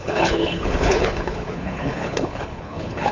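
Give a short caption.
A ladle stirring a thick mixture of molten jaggery, sugar and peanuts in a non-stick kadai, with irregular scrapes and soft knocks against the pan over a steady low rumble.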